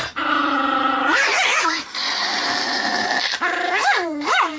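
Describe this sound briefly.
A small Pomeranian-type dog growling and barking in a long run of drawn-out, wavering calls with short breaks, several sweeping sharply up in pitch.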